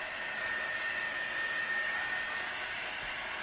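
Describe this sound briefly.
Electric hot-air blower running steadily with a faint high whine, blown over wet acrylic pour paint to pop the air bubbles.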